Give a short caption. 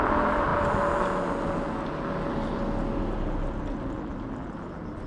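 Kaabo Wolf King GT electric scooter riding with wind and road noise and a thin electric hub-motor whine that sinks and fades as the scooter slows.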